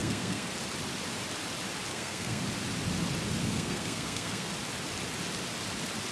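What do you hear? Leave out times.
Steady rain with rolling thunder.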